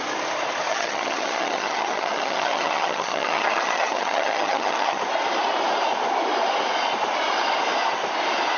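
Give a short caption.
KA Bangunkarta, a locomotive-hauled passenger train, passing close at speed.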